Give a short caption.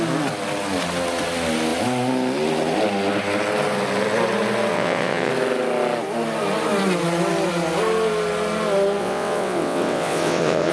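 Motors of radio-controlled model speedboats running fast on the water. Several motor notes overlap, their pitch rising and falling with throttle.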